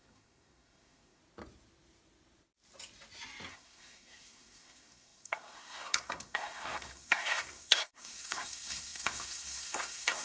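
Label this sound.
frying pan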